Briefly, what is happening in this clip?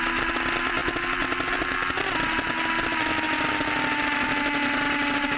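Sports motorcycle engine running loud at road speed, heard from a camera on the bike.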